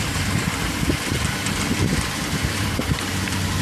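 Wind buffeting the microphone in uneven gusts, over the steady low drone of a combine harvester's engine working at a distance.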